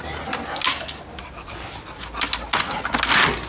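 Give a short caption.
Standard schnauzer sniffing at a cat and panting in short, irregular puffs.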